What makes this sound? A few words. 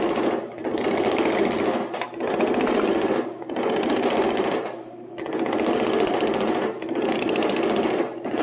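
power hammer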